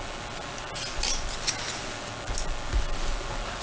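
Trading card pack wrappers and cards being handled: a handful of short, sharp crackles and snips over about three seconds.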